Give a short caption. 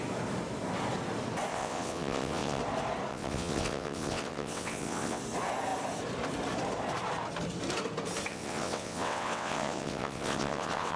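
Automated rigid-box forming machinery running: a steady mechanical noise with a dense, irregular clatter of clicks and knocks.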